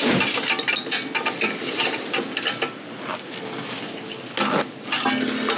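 Small metal clicks and clinks of a carburetor's throttle shaft and lever being worked into the carburetor body by hand, with one louder knock near the start.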